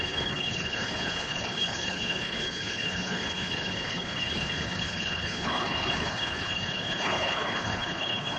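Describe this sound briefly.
Hydraulic power unit of a welding positioner running as the positioner tilts and rotates a heavy steel fixture: a steady high whine over a hiss, with small shifts in tone a few times.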